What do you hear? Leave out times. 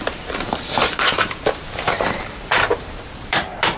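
Steel hem trim being worked up over the edge of a sheet-metal wall panel by hand.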